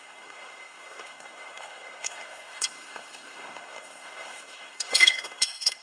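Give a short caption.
Hard objects clinking together: a few separate sharp clicks.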